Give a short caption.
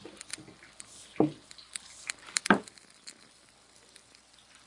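Kitchen knife chopping on a wooden cutting board.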